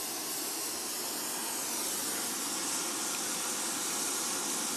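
Old town-gas burner ring converted to run on propane, burning with a steady hiss as it heats a thick bronze ring hot enough to melt solder.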